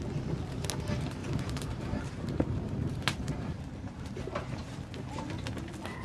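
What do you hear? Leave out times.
Small open fire of dry leaves and twigs crackling, with irregular sharp pops.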